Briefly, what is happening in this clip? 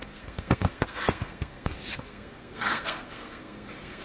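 Paper pages of a small hardback book being handled and turned.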